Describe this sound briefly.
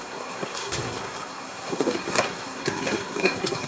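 Thickened General Tso's sauce bubbling steadily in an electric wok. There are occasional knocks and clatters, and later on fried chicken pieces are tipped in and stirred through the sauce.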